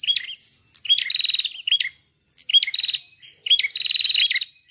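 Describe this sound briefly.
Small songbirds singing.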